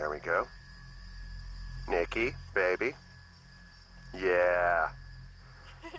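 Crickets chirring steadily at a high pitch in the background. Short bursts of voices break in, and a longer drawn-out vocal sound about four and a half seconds in is the loudest thing.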